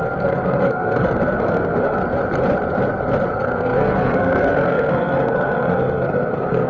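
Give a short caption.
Riding noise on a mountain bike rider's action camera.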